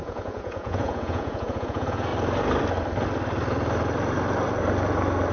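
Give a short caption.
Motorcycle engine running under way on a rough gravel road.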